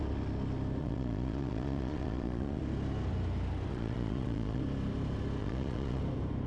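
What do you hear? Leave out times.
ATV (quad bike) engine running as it rides along, heard close up, its pitch shifting up and down several times as the throttle changes.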